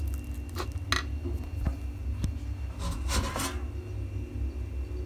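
A metal spoon stirring and scraping thick, lumpy finger-millet porridge (uji) mix in a ceramic bowl: two longer scrapes, about half a second and about three and a half seconds in, with a few light clicks of spoon on bowl between them. A steady low hum runs underneath.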